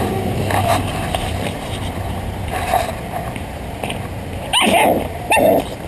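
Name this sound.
dog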